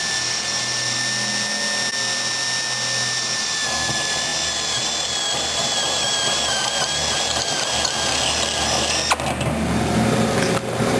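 Drill turning a unibit step bit as it bores a hole through an aircraft's aluminium fuselage rib. It makes a steady high whine that drops a little in pitch and wavers from about four seconds in as the bit cuts, then stops near the end, followed by a few clicks.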